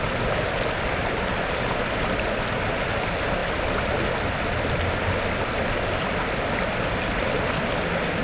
Vyšná Revúca, Liptovské Revúce, Slovakia - Revúca River
Recording of the river Revúca in winter time. Recorded in Liptovské Revúce.